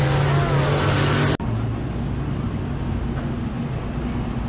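Dirt-track modified race car engines running around the track, their pitch rising and falling. About a second in this cuts off sharply to a steadier low engine rumble.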